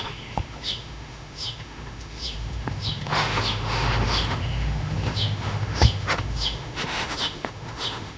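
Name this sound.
bird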